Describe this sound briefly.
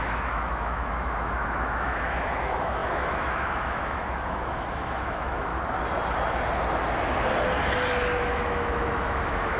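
A consist of freight diesel-electric locomotives running as they roll slowly past.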